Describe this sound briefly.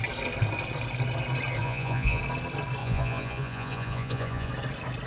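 Water poured from a cut-down plastic bottle into the priming opening of a petrol-engine water pump, the stream running down into the pump casing.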